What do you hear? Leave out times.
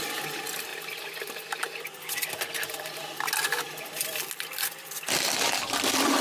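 Groceries being put away in a fridge and freezer: plastic bags and packaging rustling, with clicks and knocks as items are set on the shelves and in the drawers.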